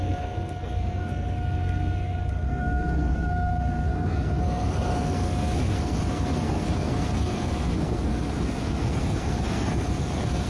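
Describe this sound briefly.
Car ferry Sound of Seil under way, its machinery giving a steady low hum and a constant high whine.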